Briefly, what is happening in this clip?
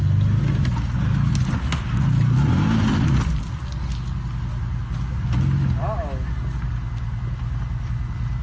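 Side-by-side UTV engine running at low revs as the machine crawls over rock ledges, swelling with several short bursts of throttle.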